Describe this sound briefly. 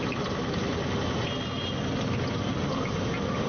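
Batter-coated green chillies (mirchi bajji) deep-frying in a large kadai of hot oil: a steady sizzle over a low, steady rumble.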